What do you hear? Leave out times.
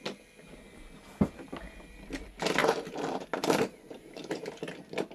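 Toy train pushed by hand along a wooden railway track, its wheels and the track pieces clicking and rattling on a wooden floor in irregular knocks.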